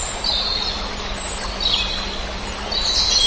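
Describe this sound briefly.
Small birds chirping: many short, high, downward-sliding calls at irregular intervals over a steady background hiss.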